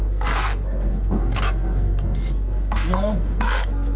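Steel brick trowel scraping mortar against brick: four short, rasping strokes, over a steady low rumble.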